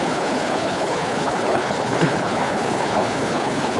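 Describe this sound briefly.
River water rushing steadily over a rocky riffle: an even rush with no breaks.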